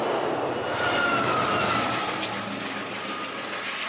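Amtrak Pacific Surfliner train running past on the rails, a steady rumble of wheel and track noise. From about a second in the sound gets louder and a high tone comes in that slides slightly lower.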